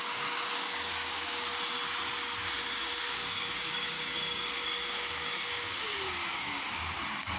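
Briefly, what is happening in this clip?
Handheld car vacuum cleaner, modified to blow air with its sponge filter removed, running with a steady whine and a rush of air.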